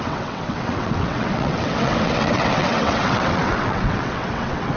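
Small waves breaking and washing up a pebble beach, the wash swelling to its loudest about halfway through, with a little wind.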